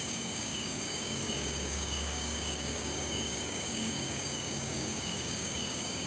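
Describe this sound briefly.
Crickets and other night insects chirping steadily.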